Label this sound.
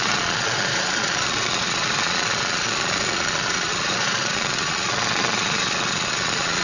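reciprocating saw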